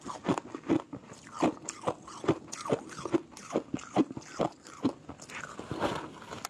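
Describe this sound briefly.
Close-up crunching and chewing of frozen crushed ice.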